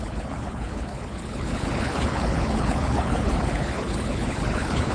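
Steady rushing noise of wind buffeting the microphone over moving floodwater, with a deep rumble, growing a little louder about one and a half seconds in.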